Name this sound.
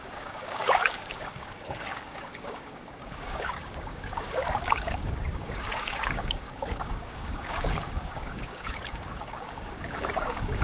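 water waves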